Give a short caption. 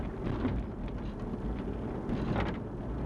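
Cabin noise of a 1997 Chevy Blazer driving over a cracked road: steady low road and tyre rumble with a few brief knocks. The clunk that the owner suspects comes from worn torsion bar mounts is, by his own account, not showing up.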